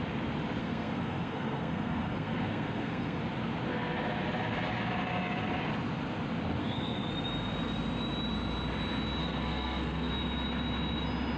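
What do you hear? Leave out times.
JCB backhoe loader's diesel engine running steadily under load as the backhoe arm digs and swings its loaded bucket, with a faint high whine at times.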